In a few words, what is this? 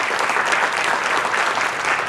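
applause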